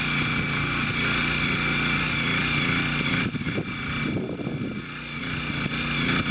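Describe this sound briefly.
Small engine of a Mametora MC 185 SB two-wheeled walk-behind tractor running steadily while it pulls a reversible plough through garden soil.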